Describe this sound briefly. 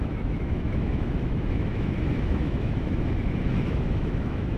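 Airflow buffeting a camera microphone in paraglider flight: a loud, steady rush of wind noise, heaviest in the low end, with a faint wavering whistle above it.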